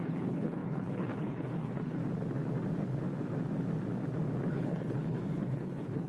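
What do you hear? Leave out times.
Atomic bomb explosion on an old film soundtrack.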